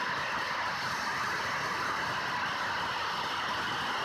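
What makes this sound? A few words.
noise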